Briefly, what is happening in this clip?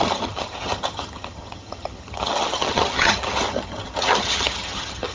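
Packaging crinkling and rustling as an item is handled and unwrapped.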